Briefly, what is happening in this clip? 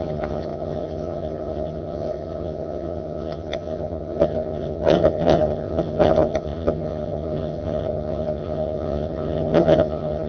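Bicycle rolling along a paved path: a steady hum of ride and tyre noise.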